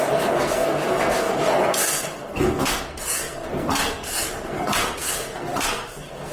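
Pattin Brothers four-cycle oilfield engine running slowly, with a run of sharp firing beats about a second apart through the middle and a steady noise before and after.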